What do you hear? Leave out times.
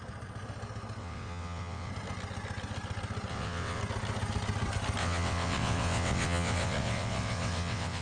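A 4-inch scale Burrell steam traction engine running, its exhaust beats and motion clatter coming in a fast, even rhythm.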